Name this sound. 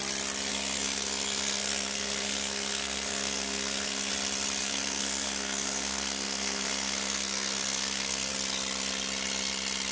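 tractor engine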